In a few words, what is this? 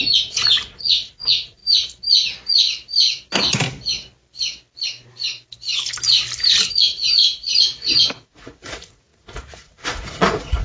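bird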